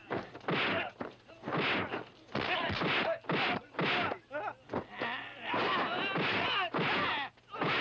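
A fist fight with a dense, irregular series of dubbed punch and strike impact effects, mixed with the fighters' shouts and grunts.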